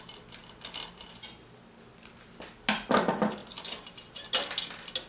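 Light clicks and clatters of small screws and a screwdriver being handled while a fan is unscrewed from a plastic graphics-card fan shroud. There are scattered ticks at first, then louder bursts of clattering about two and a half seconds in and again near the end.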